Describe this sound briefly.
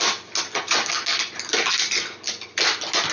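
Metallised anti-static foil bag crinkling and rustling in irregular crackles as it is cut open and pulled off the crypto-mining unit.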